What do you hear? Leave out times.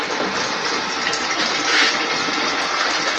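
Steady rush of running water from a small pump recirculating iced water through the two plates of a beeswax foundation press.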